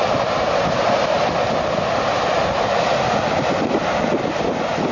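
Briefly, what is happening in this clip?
Muddy flash flood (debris flow) rushing down a valley: a steady, dense rushing rumble of churning water, mud and debris.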